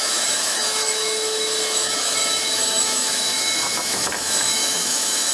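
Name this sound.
electric motor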